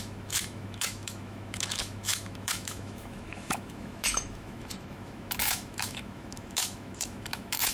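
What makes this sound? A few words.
camera shutter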